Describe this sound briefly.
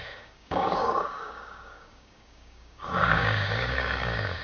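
A person snoring.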